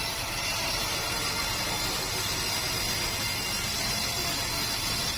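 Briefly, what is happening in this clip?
A band sawmill runs steadily as its blade cuts lengthwise through a 5-metre keruing hardwood log.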